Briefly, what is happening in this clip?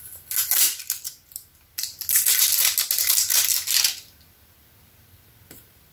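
Scattered light clicks and taps of a bullet lipstick and its small box being handled and opened.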